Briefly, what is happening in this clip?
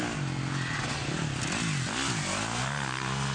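Motocross bike engine revving up and down as it is ridden around a dirt track, the pitch rising and falling again and again with throttle and gear changes.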